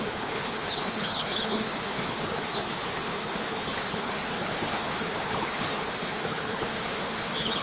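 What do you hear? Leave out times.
Cascading waterfall's steady rush of water.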